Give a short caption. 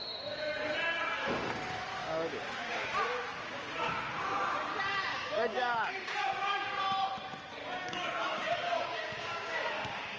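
A basketball bouncing on a hardwood gym floor amid indistinct shouting and chatter from players and spectators, in an echoing hall.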